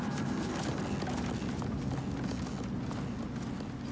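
Light hollow clip-clop knocks of a small wooden doghouse hopping along the floor, a few irregular steps over a steady low rumble.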